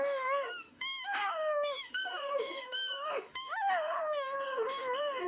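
Several Irish wolfhound puppies howling together: drawn-out, gliding howls overlapping with quick, high-pitched yelping cries, broken by a few brief pauses.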